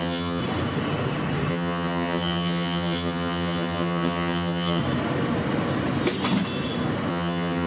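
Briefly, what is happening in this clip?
Samosas deep-frying in a kadhai of hot oil: a steady sizzle over a low rumble, with a few faint clicks.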